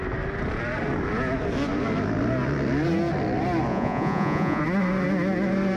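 Motocross dirt bike engine revving hard under acceleration, its pitch rising and falling through the gears, then climbing about two seconds in and holding high. Other race bikes' engines are running close by.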